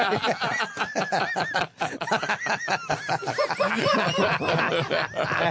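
Radio show hosts laughing hard together, several men's overlapping laughs in quick repeated bursts.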